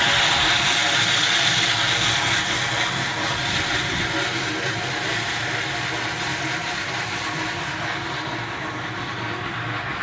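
Moldovanka stone-cutting machine running, its saw cutting into stone: a steady mechanical drone with a high hiss. It eases off over most of the stretch and picks up a little near the end.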